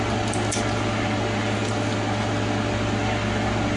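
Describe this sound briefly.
Steady low hum of room background, with a few faint clicks and rustles of plastic film and washi tape being pressed down on a diamond painting canvas.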